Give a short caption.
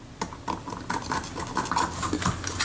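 Back edge of a scalpel blade scraping old leatherette adhesive off a Kodak Retina IIIS's oxidized aluminium body casting, in many short, irregular strokes.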